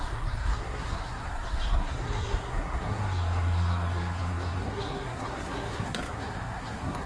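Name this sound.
outdoor ambience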